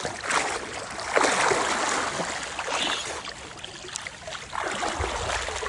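River water splashing and sloshing in uneven surges as a man swims breaststroke toward another person standing chest-deep and grabs him from behind.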